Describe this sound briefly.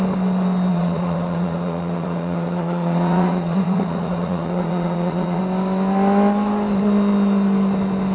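2007 Kawasaki ZX-6R inline-four engine running through a Yoshimura undertail exhaust under way.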